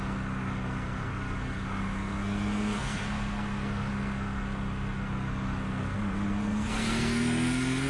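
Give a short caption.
Turbocharged BMW E30 with a swapped M52 inline-six, heard from inside the cabin on the move.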